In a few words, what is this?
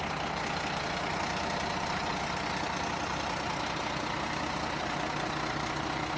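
truck engine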